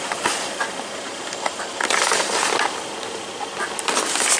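Cardboard box being handled and turned over in the hands: faint rustling and scraping with scattered light clicks, a little louder about two seconds in and again near the end.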